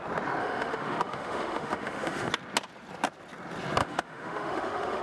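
Skateboard rolling on concrete: a steady noise of wheels on the ground, with a handful of sharp clacks of the board in the middle, where the rolling briefly drops away and then builds again.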